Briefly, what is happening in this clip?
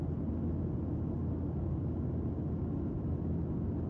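Steady low rumble of a Boeing 737-700's CFM56-7B jet engines and rushing air, heard inside the passenger cabin.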